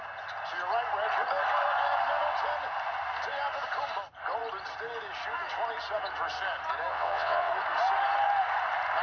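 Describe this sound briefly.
Basketball TV broadcast audio: commentators talking over steady arena crowd noise.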